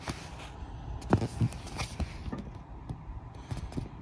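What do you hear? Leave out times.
Paper script pages handled: fingers rubbing and pressing on the sheets in faint rustles and scrapes.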